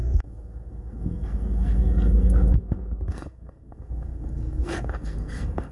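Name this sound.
dog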